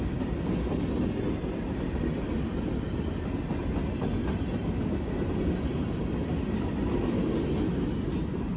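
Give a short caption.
Freight train cars, mostly covered hoppers, rolling past at close range: a steady rumble of steel wheels with clickety-clack over the rail joints.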